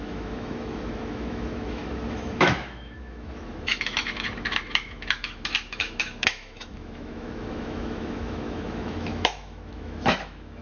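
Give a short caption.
Kitchen microwave in use: a few short keypad beeps, the door knocking shut and open, and the oven humming steadily while it heats.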